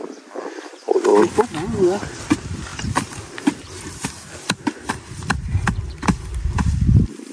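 A short-handled metal digging tool chopping into hard clay soil to dig out a rat burrow: repeated sharp strikes, several a second and irregular, with clods cracking and breaking away.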